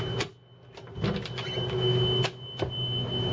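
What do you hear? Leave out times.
Yanmar diesel's low oil pressure alarm sounding one steady high-pitched tone. The engine is stopped with the key still on, so there is no oil pressure.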